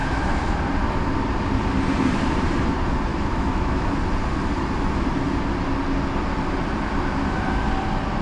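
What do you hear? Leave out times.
Tokyo Metro 7000 series subway train with Mitsubishi two-level IGBT VVVF traction equipment and 160 kW motors, running at speed between stations. A steady rumble of wheels on rail, with faint short tones from the traction equipment coming and going.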